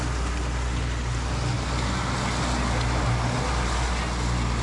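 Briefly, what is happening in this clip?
Fishing boat's engine running steadily under way, a low even hum with a rushing noise of water and air over it.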